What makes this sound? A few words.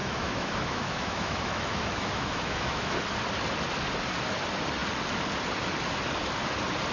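water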